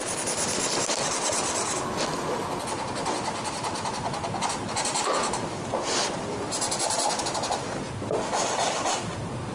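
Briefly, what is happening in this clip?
Blue felt-tip pen scribbling rapidly back and forth on paper, colouring in a large area, in several bouts of strokes with short pauses between them.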